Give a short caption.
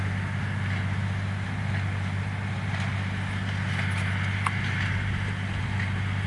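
Distant tractor and John Deere 214T square baler running steadily in the field, a low, even drone with no change in pitch.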